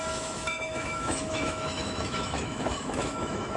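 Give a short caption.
Steam locomotive's Ashton 6-inch three-chime whistle blowing one long blast for the crossing, wavering briefly a couple of times.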